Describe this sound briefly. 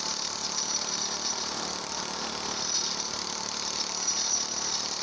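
Small engine of a homemade go-kart running at a steady pace while the kart drives along the road, with a constant high hiss of wind and road noise.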